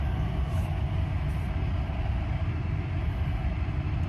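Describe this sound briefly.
Steady low road rumble inside the cabin of a Tesla Cybertruck, an electric pickup, as it drives with a travel trailer in tow.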